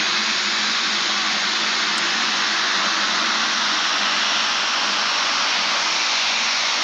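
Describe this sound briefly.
Super stock pulling tractor under full power, pulling the sled, its engine and turbocharger whine loud and steady.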